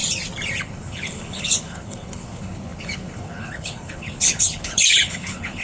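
Budgerigars chirping and squawking in short, high-pitched calls, in scattered clusters, the loudest squawk about five seconds in.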